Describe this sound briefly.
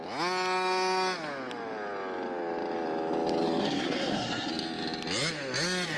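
Two-stroke gas engine of a King Motor Baja T5 1/5-scale RC truck, revving up in short throttle bursts and dropping back between them.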